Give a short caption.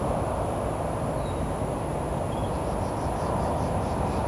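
Outdoor ambience.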